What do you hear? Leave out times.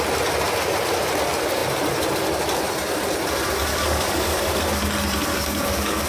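A 7mm-scale model train running along the layout's track.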